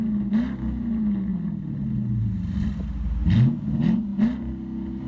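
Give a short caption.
2018 Jeep Grand Cherokee's engine through a Kinney's Tunnel Ram performance exhaust, idling steadily.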